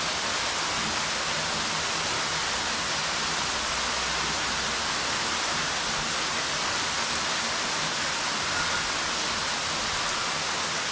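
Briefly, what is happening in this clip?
Rain falling steadily on a swimming pool's water surface, an even hiss without pauses.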